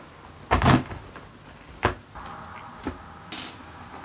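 A cat pouncing on and batting at a tape measure being pulled over carpet and rug: a loud scuffle about a second in, a sharp tick about two seconds in, then lighter ticks and a short scrape.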